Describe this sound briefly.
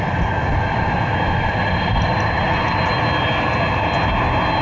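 Dassault Falcon 900EX's three Honeywell TFE731 turbofan engines running at taxi power: a steady jet rumble with an even, high turbine whine.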